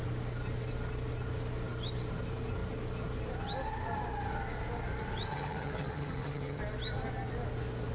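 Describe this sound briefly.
Steady chorus of crickets over a low electrical hum.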